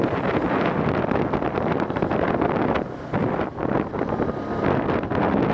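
Wind buffeting the microphone of a camera on a moving ATV, an uneven rushing noise that dips briefly about halfway through, with the quad's engine running underneath.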